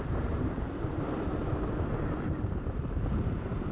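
Motorbike engine running at a steady cruising speed, its hum wavering slightly in pitch, under heavy wind rumble on the microphone.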